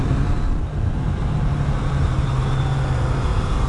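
Triumph Trident 660's inline three-cylinder engine running at a steady cruise on the road, its note holding a fairly even pitch after a brief dip about a second in, under heavy wind noise.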